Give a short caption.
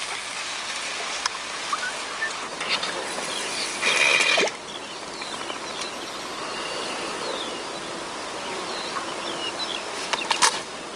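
Outdoor riverbank ambience: a steady hiss with insects buzzing and small birds chirping now and then.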